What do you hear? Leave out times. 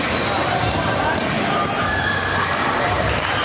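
Basketballs bouncing on a hardwood gym floor during a game, with players' voices ringing in the large gymnasium.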